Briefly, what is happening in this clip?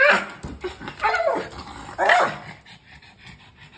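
A pug giving short, high, whining barks, each call falling in pitch.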